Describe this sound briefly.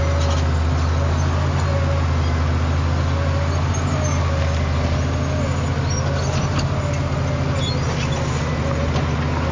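Caterpillar D7G crawler bulldozer's diesel engine running steadily under load as the blade pushes rock and dirt, with a wavering squeal and scattered clatter over the engine drone.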